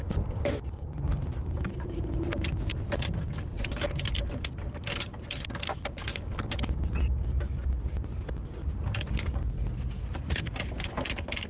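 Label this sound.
ratchet wrench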